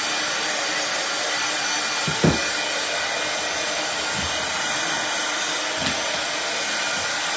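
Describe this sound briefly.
Handheld electric craft dryer blowing steadily, with a few light knocks.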